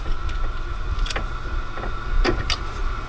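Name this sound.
hand tools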